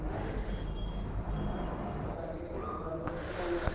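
Cloth drawstring bag rustling and crinkling as a charger and its cable are pulled out by hand, with a close, rumbling handling noise on the microphone. There are two louder hissy rustles, about half a second in and near the end. Faint voices are in the background.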